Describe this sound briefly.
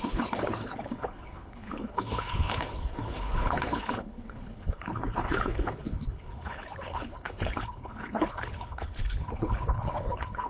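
Kayak paddling: a double-bladed paddle dipping and splashing in the water, with water dripping off the blades and small knocks on the plastic hull.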